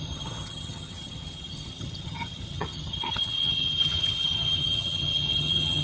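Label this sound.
insects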